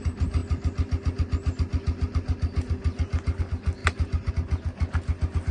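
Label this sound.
ATV engine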